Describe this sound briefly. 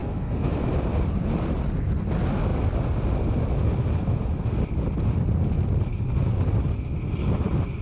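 Wind buffeting the microphone on a moving Inmotion V12HT electric unicycle: a loud, steady rumble with a thin high whine that comes and goes.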